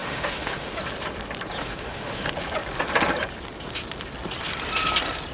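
Bicycle ridden over a gravel path: tyres crunching on the gravel, with scattered clicks and rattles from the bike.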